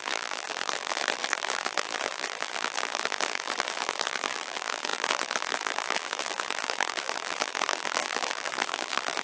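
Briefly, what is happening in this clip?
Heavy rain falling steadily: a dense, even patter of drops on surrounding surfaces.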